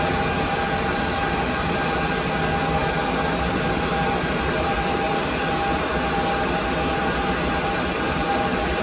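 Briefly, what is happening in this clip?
Cooling fans of running rack-mounted server equipment: a steady whir over an even hiss, with a few thin steady whining tones in it.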